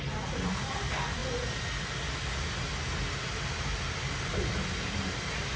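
A steady rushing hiss with a low rumble underneath, switched on abruptly at the start.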